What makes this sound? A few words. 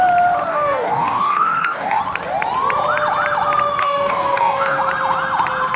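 siren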